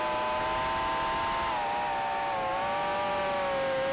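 Micro quadcopter's motors whining steadily at a high pitch, several close tones wavering slightly up and down as the throttle shifts.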